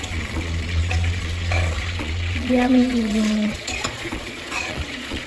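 A ladle stirring thick mutton sambar in a pressure-cooker pot, the curry bubbling and sizzling, with a few light clinks of the ladle against the pot. A short hummed voice note comes about two and a half seconds in.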